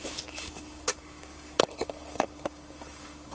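Handling noise: a few sharp knocks and clicks, the loudest about one and a half seconds in, over a steady low hum.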